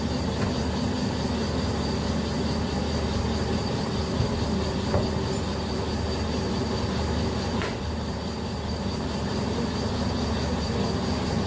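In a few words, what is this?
boring machine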